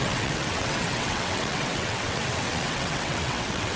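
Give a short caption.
Steady outdoor wash of water and wind noise.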